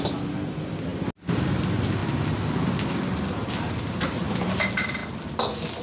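Battered karaage chicken deep-frying in a wok of hot oil: a steady sizzle with scattered pops and crackles, cut off for a moment about a second in.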